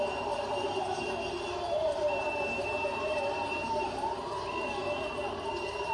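Voices and crowd noise played through a television, with a high steady tone sounding three times, each lasting about a second and a half.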